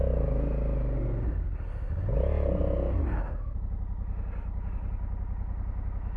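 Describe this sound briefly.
Honda Africa Twin CRF1100L's parallel-twin engine revved in about five hard surges, rising and falling, as the bike struggles through deep mud.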